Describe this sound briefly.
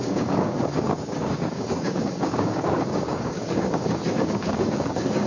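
Steam-hauled passenger train running, heard from an open carriage window, with wind buffeting the microphone throughout.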